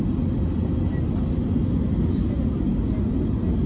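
Steady low rumble inside the cabin of an Airbus A320neo on approach to land: airflow and the CFM LEAP-1A engines, heard from a window seat over the wing.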